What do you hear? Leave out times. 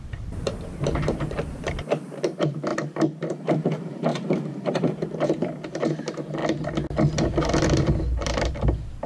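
Rapid metal clicking and knocking of an aluminium outrigger base and its hardware being fitted up under a boat's T-top, over a steady low hum.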